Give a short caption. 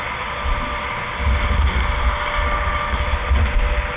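Wind buffeting on a GoPro's microphone over a steady hiss.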